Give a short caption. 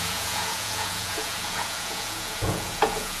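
Chopped tomatoes sizzling in hot mustard oil with spices, stirred with a wooden spatula that scrapes and knocks against the pan now and then.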